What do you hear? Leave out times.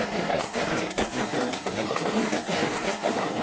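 Fireworks and firecrackers going off across a city, many at once: a dense, continuous crackle of overlapping bangs with no gaps between explosions.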